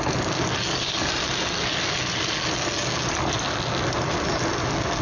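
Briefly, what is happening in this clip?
Egg omelette sizzling steadily in hot oil in a nonstick frying pan, with a slotted spatula scraping under it as it is lifted to be flipped.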